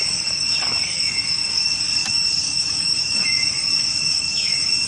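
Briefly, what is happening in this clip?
Insects droning outdoors in a steady, unbroken high-pitched tone.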